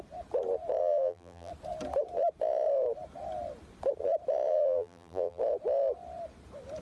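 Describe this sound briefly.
Decoy spotted dove cooing, phrase after phrase of low coos with quick stuttering notes, the call trappers use to draw wild doves in.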